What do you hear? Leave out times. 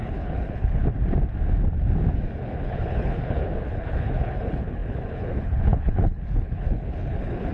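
Airflow rushing over a paraglider pilot's camera microphone in flight.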